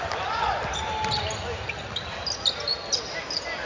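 A basketball being dribbled on a hardwood court during play, with faint voices in the arena. There are a few short high squeaks in the second half.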